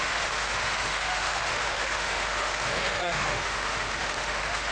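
Theatre audience applauding steadily, with one short voice rising and falling about two and a half seconds in.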